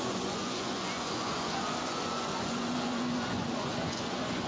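Downtown street traffic: a steady wash of vehicle noise with a low engine hum that swells about three seconds in, over the murmur of passers-by.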